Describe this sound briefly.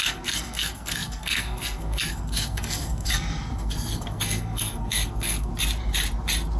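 The threaded ends of a ratcheting pipe threader's two-piece metal handle being screwed together by hand.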